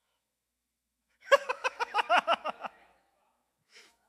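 A man laughing close to a handheld microphone: one burst of rapid ha-ha pulses, about ten of them in a second and a half, beginning about one and a half seconds in, with a faint breathy chuckle near the end.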